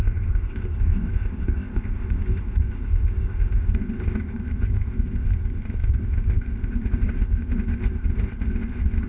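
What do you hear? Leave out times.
Steady wind rumble on the microphone of a camera mounted on a moving handbike, over the steady hum of its tyres rolling on asphalt.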